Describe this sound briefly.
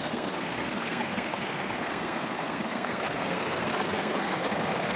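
Small monsoon-fed forest stream rushing and splashing over rocks in a little cascade, a steady water noise that grows louder as it goes on.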